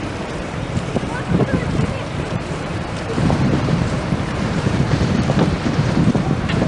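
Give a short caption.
Wind buffeting the microphone of a bicycle-mounted action camera while riding, a steady low rumble.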